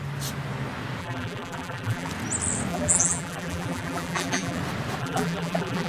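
Outdoor garden ambience: a steady hiss of background noise with two short, high bird chirps about two and a half seconds in, and a few faint clicks.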